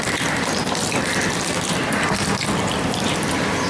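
Fingers mixing rice and mashed potato and bean bhorta on a steel plate: soft, wet squishing and small clicks, with a somewhat louder one a little over two seconds in.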